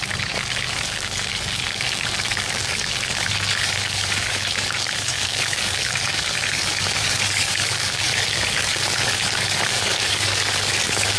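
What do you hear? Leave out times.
Breaded fish deep-frying in hot oil in a cast iron skillet.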